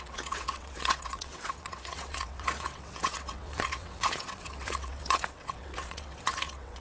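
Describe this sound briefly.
Footsteps crunching on a leaf-strewn dirt path at a steady walking pace.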